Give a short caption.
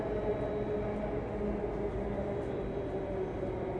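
Inside a Singapore MRT Circle Line train running underground.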